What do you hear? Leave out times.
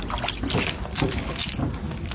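Small stones and a glass shard clinking and ticking together as pebbly gravel is handled.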